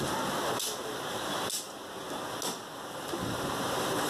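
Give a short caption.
A butcher's cleaver chopping mutton on a wooden block.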